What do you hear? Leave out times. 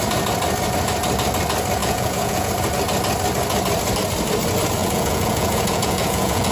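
Model 28 Teletype printer printing received radioteletype traffic.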